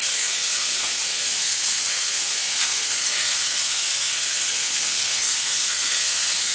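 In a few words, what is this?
water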